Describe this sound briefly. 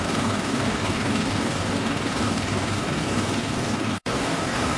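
Military helicopter running: steady rotor and turbine noise with several constant whining tones, changing in character a few times.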